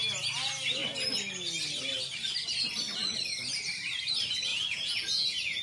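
Caged songbirds at a songbird contest singing together, a dense overlapping chorus of rapid high chirps and whistles. Voices are heard under it in the first couple of seconds.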